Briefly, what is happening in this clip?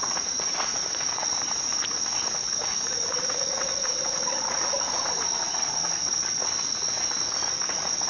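Night insects, crickets, trilling steadily in a high continuous chorus, with many faint scattered clicks and crackles.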